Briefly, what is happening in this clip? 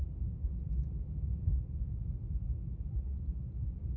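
Steady low rumble inside the cabin of an Airbus A319-112 taxiing after landing: its CFM56 engines at idle and the wheels rolling over the taxiway.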